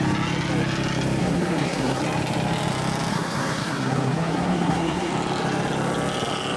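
Several small racing-kart engines running steadily together as the karts circle at reduced speed under a caution, with spectators' voices over them.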